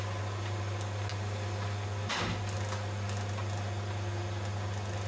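Electric potter's wheel humming steadily as it spins, with a faint click just over a second in and a louder single knock about two seconds in.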